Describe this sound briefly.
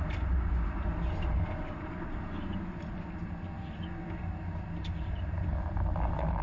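Inside the cabin of a 2011 Subaru WRX with its turbocharged EJ255 flat-four under way: steady engine drone over road and tyre rumble.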